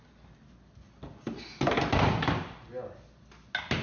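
Several heavy thuds and knocks, the loudest around two seconds in and a sharp one just before the end, as a small wooden child's chair is knocked about and set down on a hard floor.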